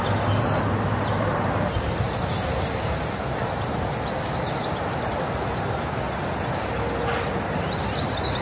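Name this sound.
crossing bell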